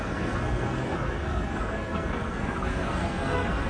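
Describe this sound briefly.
Car alarm sounding over the low rumble of queued traffic, cycling through its patterns: a fast warble.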